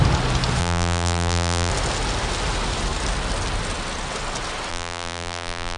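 Road and wind noise of a moving car: a steady rushing with a low rumble underneath. It starts suddenly just after the beginning.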